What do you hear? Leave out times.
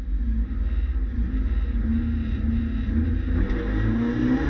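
Citroën Saxo rally car's four-cylinder engine, heard loud from inside the stripped cabin: running with a heavy low rumble.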